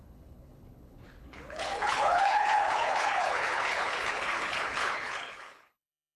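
Audience applauding with some cheering. The applause swells in about two seconds in and cuts off abruptly near the end.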